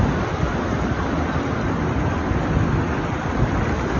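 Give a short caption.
Steady rush of a fast river current, an even hiss that holds without a break.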